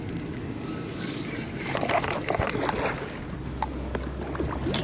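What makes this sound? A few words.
fishing reel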